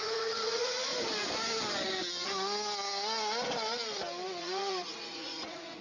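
Car-cross buggy's high-revving motorcycle engine at full throttle, its pitch climbing and dropping again and again through gear changes and throttle lifts as it accelerates up a gravel track. It grows fainter near the end as the buggy pulls away.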